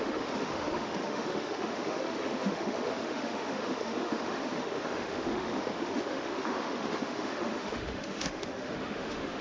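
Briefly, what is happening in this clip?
Shallow, rocky mountain trout stream rushing steadily over stones and through riffles.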